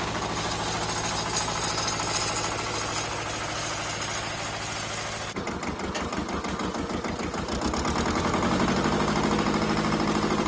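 Mitsubishi MT372 compact tractor's three-cylinder diesel engine running as the tractor drives along. About halfway through it is heard closer, with its firing pulses more distinct, and it grows louder a couple of seconds later.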